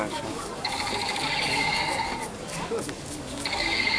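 A small bristle brush scrubbing mud off a fresh cordyceps in light, scratchy strokes. A steady machine whine cuts in twice, first for about a second and a half and again near the end.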